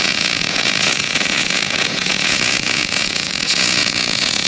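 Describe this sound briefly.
Electric arc welding on steel brackets: a steady, dense crackle and hiss from the arc.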